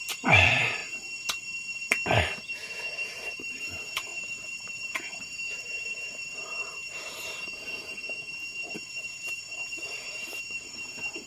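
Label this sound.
eating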